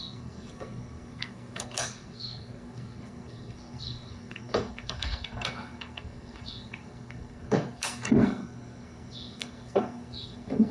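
Scattered light clicks and taps, the loudest a little past the middle, over a faint steady electrical hum, with birds chirping softly now and then.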